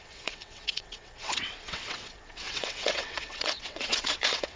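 Hands handling a clear plastic Caperlan tackle box: a few sharp hard-plastic clicks and knocks, the loudest near the end as the box's latches are worked open, with soft rustling between them.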